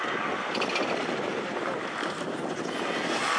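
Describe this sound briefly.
Subaru Impreza WRC rally car approaching at speed, its turbocharged flat-four engine growing louder as it nears.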